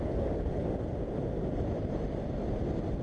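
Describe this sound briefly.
Steady wind noise rushing over a helmet-mounted microphone on a moving BMW F750GS motorcycle, with the bike's engine and tyre noise blended underneath at an even cruising pace.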